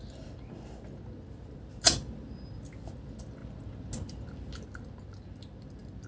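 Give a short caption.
Eating by hand: chewing and fingers mixing rice and fish curry on a plate, with a few sharp clicks.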